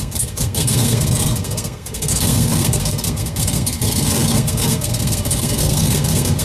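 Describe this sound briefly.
Cammed Chevrolet Silverado LS V8, just started and idling with its exhaust in quiet mode, heard from inside the cab. It flares up loudly as it catches.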